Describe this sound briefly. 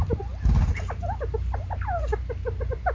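Northern bobwhite quail foraging, giving many soft, low clucking and chirping notes. A few sharp knocks stand out.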